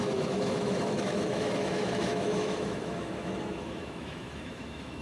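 PCC streetcar rolling past on its rails with a steady hum, growing fainter over the last couple of seconds as it moves away.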